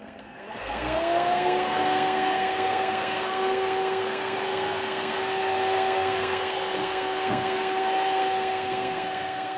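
Nidec TA500DC 120 mm brushless DC server fan switched on, spinning up in about a second and a half to full speed, then running at a steady high whine with a strong rush of air blowing through a cardboard reduction funnel. It cuts off abruptly at the very end.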